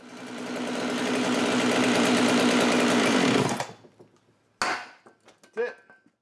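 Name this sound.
chainsaw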